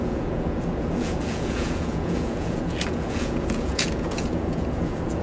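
A few sharp metallic clicks of pliers or wire strippers working on the wire ends for a refrigerator compressor's hard-start kit, the clearest about two and a half and three and a half seconds in. Under them runs a steady low machine hum.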